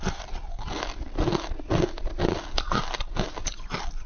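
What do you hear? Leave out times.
Ice pieces coated in matcha powder being bitten and chewed close to a clip-on microphone: a dense run of sharp crunches and cracks.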